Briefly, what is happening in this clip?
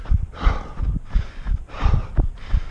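A runner breathing heavily mid-run.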